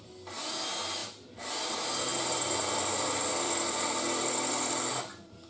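Electric drill running against a sheet-steel inner rocker panel: a short burst, a brief stop, then a longer steady run of nearly four seconds with a constant high whine. The bit is dull and not cutting well.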